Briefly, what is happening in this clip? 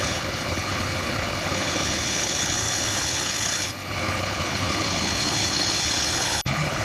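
Wood lathe running while a turning chisel cuts into the face of a spinning wooden disc, a steady scraping hiss of wood being shaved away, broken off abruptly a couple of times.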